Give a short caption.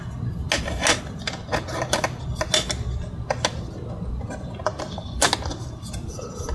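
Scattered light plastic clicks and taps from hands handling the opened laptop and refitting its loose internal speaker.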